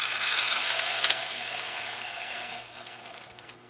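Crumbly potting medium poured from a plastic cup into the top of a white PVC-pipe strawberry tower, hissing as it runs down inside the pipe. It is loudest for the first second or so, then tapers off over about two seconds as the flow dies away.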